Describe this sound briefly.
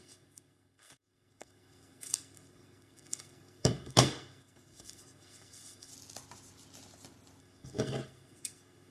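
Scissors snipping through the adhesive vinyl repair patch, trimming off the excess: a handful of separate sharp cuts spread out, with quieter rustling and scraping of the material in between.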